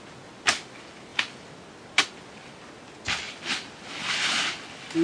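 Four sharp cracks of tree branches being cut, about three-quarters of a second apart, then the louder swish and rustle of leafy branches being pulled down through the foliage.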